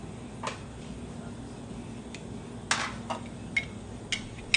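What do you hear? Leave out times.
Metal spatulas clinking and scraping on a chilled stone plate as ice cream is chopped and mixed.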